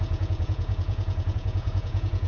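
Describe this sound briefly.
Off-road buggy engine running steadily under way, heard from on board as a constant low rumble.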